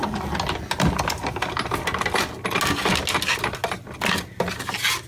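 Hand-crank die cutting machine being cranked, feeding the cutting-plate sandwich with a die and cardstock through its rollers: a run of irregular clicks and knocks, the sharpest ones near the start and about a second in.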